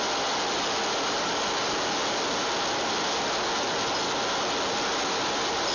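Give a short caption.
A 1951 GE Bo-Bo 750 hp diesel locomotive running along the line, heard from inside its cab: a steady, loud mix of engine and wheel-on-rail noise.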